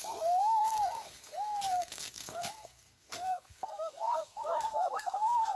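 Children's voices hooting and whooping in short rising-and-falling calls, overlapping more thickly in the second half, with a few sharp cracks from sugarcane stalks being snapped.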